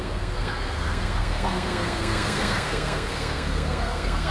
Zhongshan District, Keelung - soundwalk
Walking through the old mall, Sony PCM D50 + Soundman OKM II
台北市 (Taipei City), 中華民國, 24 June, 18:00